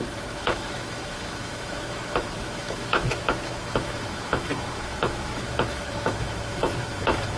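A kitchen knife cutting a block of butter into cubes on a wooden cutting board. Each stroke ends in a sharp tap of the blade on the wood: about ten taps, irregularly spaced half a second to a second apart.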